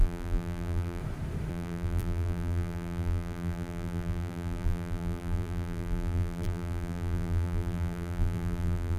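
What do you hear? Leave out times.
Car cabin noise while driving: a steady low rumble of engine and tyres.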